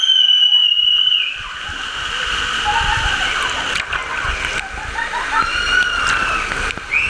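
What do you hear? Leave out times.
Water sloshing and splashing around inside a rolling OGO inflatable ball, heard from inside the ball.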